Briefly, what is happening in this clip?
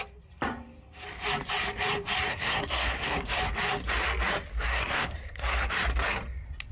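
Handsaw cutting across a palm wood axe-handle blank in rapid back-and-forth strokes, making a series of crosscuts down to the marked outline, with a few short pauses between cuts.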